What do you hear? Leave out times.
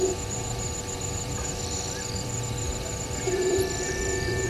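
Night insects trilling: a steady, high, rapidly pulsing trill with scattered chirps under it, over a steady electrical hum.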